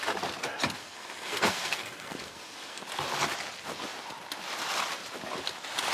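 Dry fallen leaves rustling and crunching in irregular swishes, about one a second, as they are gathered up out of a footer form.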